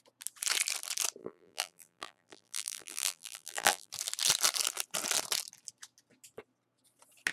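Foil wrapper of a Panini Select hockey card pack being torn open and crinkled, in three long crackling stretches, followed by a few light clicks near the end.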